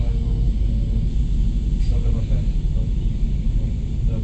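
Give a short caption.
Steady low rumble of a Pesa SunDeck double-deck coach running on rails, heard from inside its lower deck.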